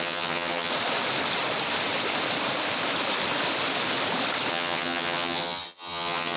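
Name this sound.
stream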